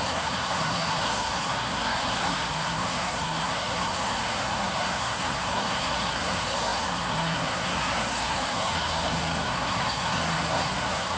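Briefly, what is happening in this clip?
Turbine helicopter overhead, running steadily and loudly: a high turbine whine over a low rotor hum that holds even throughout.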